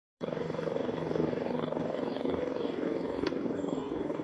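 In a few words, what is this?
engine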